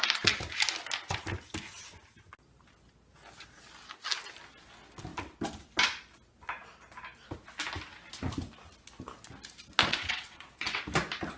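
A Border Collie–Australian Shepherd puppy playing with an ice cube on a hardwood floor: irregular sharp clatters and knocks as the cube is batted and skids across the boards, mixed with the scrabble of the puppy's claws and paws on the wood.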